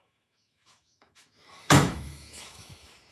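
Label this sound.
car door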